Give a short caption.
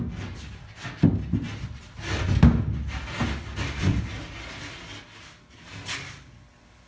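Plywood panels being slid and knocked into place in a wooden outhouse seat box.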